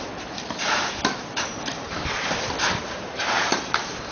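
Tennis rally on a clay court: a tennis ball struck by rackets several times, with sharp hits, and tennis shoes scuffing and sliding on the clay in short hissy bursts, one as the player lunges about three and a half seconds in.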